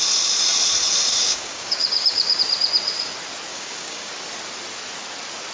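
A steady high-pitched hiss cuts off suddenly a little under one and a half seconds in. Then a small bird sings one rapid, even trill of about a dozen high notes.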